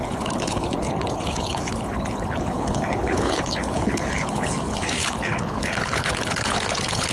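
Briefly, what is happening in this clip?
Mute swans feeding at the water's edge: continuous water splashing and lapping as they dip their bills, with short bird calls now and then.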